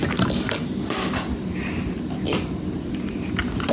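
Plastic Mini Brands capsule ball being pulled open and handled: scattered clicks and rustling, with a sharp snap about a second in and another just before the end.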